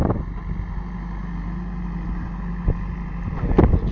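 Diesel engine of a JCB backhoe loader running steadily while it digs, with a few short knocks about a third of a second in, near three seconds and near the end.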